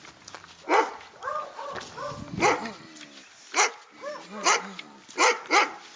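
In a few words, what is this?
dog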